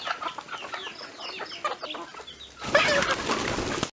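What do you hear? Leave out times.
A flock of native chickens clucking in many short calls while foraging.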